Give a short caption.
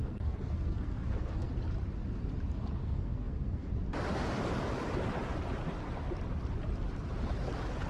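Steady rush of water, with wind noise on the microphone.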